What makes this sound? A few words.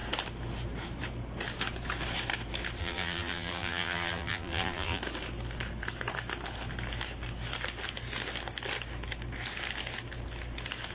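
wrapping paper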